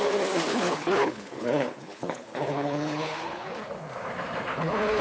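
Toyota Yaris WRC rally car's turbocharged 1.6-litre four-cylinder engine revving hard on gravel, its pitch rising and falling through gear changes, over a gritty spray of stones. There is a sharp bang about two seconds in.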